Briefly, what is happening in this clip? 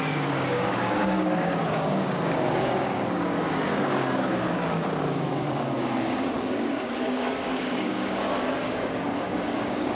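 A field of sprint cars racing laps, their V8 engines at high revs, the pitch falling again and again as cars pass by one after another.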